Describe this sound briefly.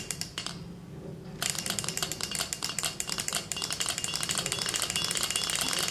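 Gatling six-cylinder Stirling model engine flicked over by hand: a few short bursts of rapid clicking.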